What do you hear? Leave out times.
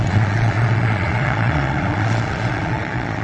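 GO Transit bilevel passenger train passing at speed, its wheels clicking steadily over the rail joints.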